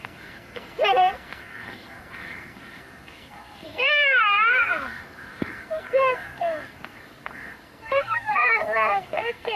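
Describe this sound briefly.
A faint outdoor background with light scattered footsteps and rustling.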